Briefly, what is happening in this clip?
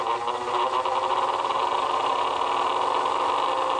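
Small electric-knife motor being overdriven on a test rig, belt-driving a pulley, with a steady whine that climbs slowly in pitch as it speeds up.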